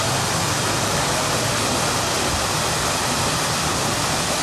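Rain-swollen waterfall pouring down a rock face: a steady, even rush of falling water that does not change.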